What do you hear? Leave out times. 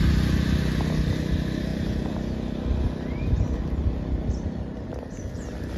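A motor vehicle passing.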